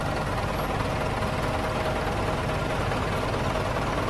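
Vintage tractor engines running steadily with a low, even beat as a Fordson Major tractor drives slowly past.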